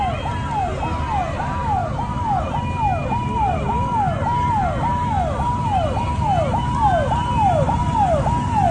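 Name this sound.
siren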